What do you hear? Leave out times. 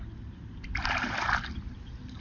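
Legs wading through shallow muddy paddy water and tall grass: a splash and swish with each of about five slow steps.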